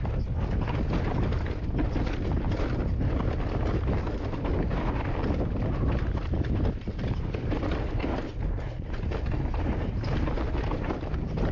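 Mountain bike riding down a steep, rocky technical trail: tyres crunching and scrabbling over loose rock, with a constant clatter of knocks and rattles from the bike over the rough ground.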